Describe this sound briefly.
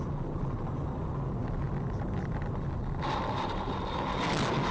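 Dashcam audio of a car driving: steady engine and road noise.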